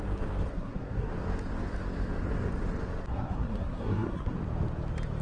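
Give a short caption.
Motorcycle ridden at speed along a highway: a steady engine hum with road noise.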